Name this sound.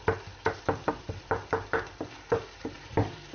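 stirring spatula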